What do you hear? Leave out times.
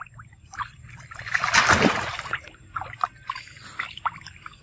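Water splashing and sloshing as long-tailed macaques swim and dive in a pool: irregular bursts of splashing.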